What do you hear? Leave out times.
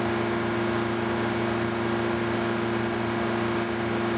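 Sawmill's power-unit engine running steadily at constant speed with an even hum, unloaded, with no cut under way.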